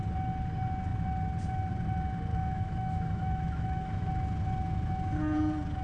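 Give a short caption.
Level-crossing warning alarm sounding a steady high tone with a fast, even pulse over a low rumble, as a CC 201 diesel locomotive approaches.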